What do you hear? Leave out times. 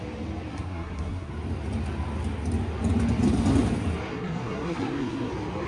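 Sprint car engines running on the track during a race.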